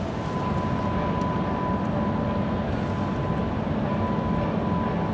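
Cruise ship's engines and onboard machinery running, heard across the water as a steady low rumble with a thin, steady whine over it.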